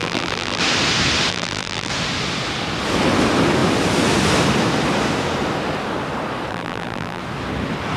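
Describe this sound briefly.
Rough sea surf breaking and washing on a shingle beach.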